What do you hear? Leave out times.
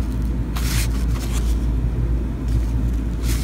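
Paper trading cards from a 1990 Fleer basketball box being handled and slid against one another: irregular soft scrapes, rustles and clicks over a steady low hum.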